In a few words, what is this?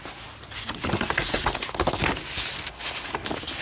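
paper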